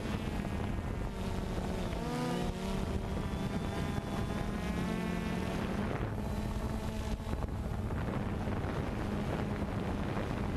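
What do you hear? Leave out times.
DJI Phantom 2 quadcopter's four electric motors and propellers heard close up from its onboard camera: a steady buzzing hum over a heavy rush of prop wash on the microphone.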